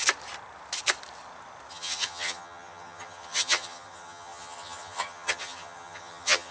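Knife slicing a sweet onion on a plastic cutting board: irregular sharp taps as the blade cuts through and hits the board, about a dozen over the stretch.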